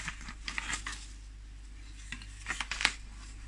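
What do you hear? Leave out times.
Gloved hands handling a plastic Playmobil dragon figure: scattered light plastic clicks and taps.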